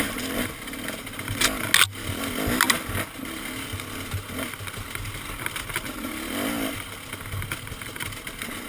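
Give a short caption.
KTM enduro dirt bike engine revving up and down as it climbs and picks its way over rocky trail, with the throttle constantly opening and closing.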